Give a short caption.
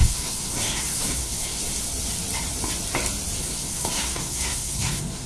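Minced garlic sizzling in a little hot oil in a non-stick frying pan, stirred with a wooden spatula that scrapes and taps against the pan.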